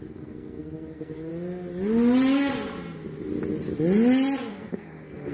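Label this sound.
snowmobile engine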